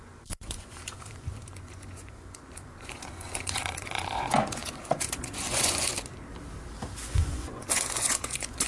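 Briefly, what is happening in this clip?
Paper burger wrapper crinkling and rustling in several bouts as a burger is unwrapped by hand.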